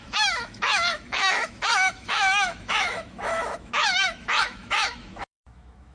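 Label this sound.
dog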